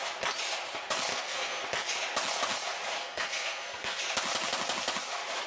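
Rapid pistol fire during a USPSA practical shooting course of fire: about twenty sharp shots, many in quick pairs and close strings, with echo ringing between them.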